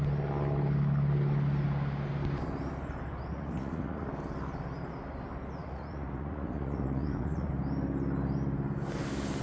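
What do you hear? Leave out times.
A steady, low engine drone that swells and fades.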